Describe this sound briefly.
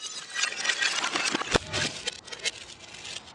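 Plastic bottle fragments crackling, clattering and knocking on concrete steps.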